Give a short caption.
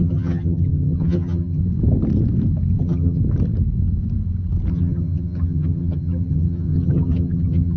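Steady low rumble of a Sea-Doo jet ski engine idling, with faint scattered ticks and taps over it.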